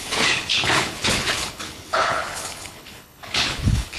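Footsteps and rustling handling noise on a handheld phone moving through a room, irregular scuffs and clicks, with a sharp knock and a low thud near the end.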